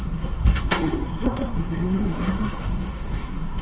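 Clicks and light scraping from prying at the side panel of an older desktop computer case that is stuck on a screw, with one sharp click about a second in. A faint murmured voice sits over a steady low hum.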